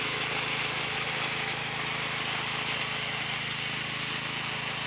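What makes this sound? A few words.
tiller engine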